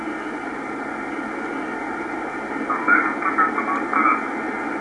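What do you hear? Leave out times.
Receiver hiss from the Es'hail-2 (QO-100) narrowband satellite transponder, heard through an SDR's single-sideband audio.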